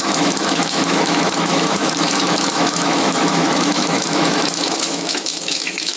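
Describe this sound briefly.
Mustard and cumin seeds crackling and sizzling in hot oil in a frying pan, a steady spatter of small pops over low heat.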